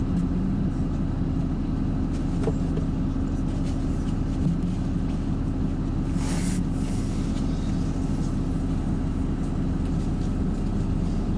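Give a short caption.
LiAZ-5292 city bus running, heard from inside the cabin: a steady engine drone and running noise.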